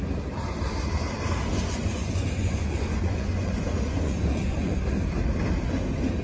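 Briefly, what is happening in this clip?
Freight train of tank cars and covered hoppers rolling past close by, steel wheels clacking over the rail joints.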